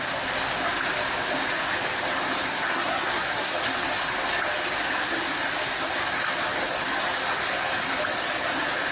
Mont-Saint-Guibert, Belgique - Sewer
A sewer sound during rain time. I was using the two microphones on the manhole. Night. Rain. Strange posture... in fact very strange posture I could say ! The cops went, had a look on me and... they didn't stop :-D
14 February 2016, 20:53